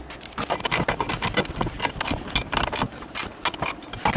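Rapid, irregular metal clicks and clinks: a screwdriver and a wrench working the bolt that holds a gas strut at the top of a roof tent's lid, about five small clicks a second.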